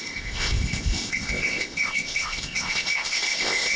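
Footsteps and brushing through dry leaf litter and undergrowth, with a thin, high, steady ringing tone that flickers quickly throughout.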